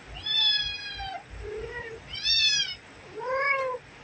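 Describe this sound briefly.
Domestic cat meowing: five short meows.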